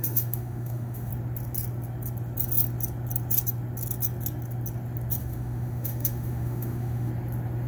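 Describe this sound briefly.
Small metal clicks, rattles and rubbing as the folding steel pot-support arms of an AOTU compact canister camping stove are handled and swung open.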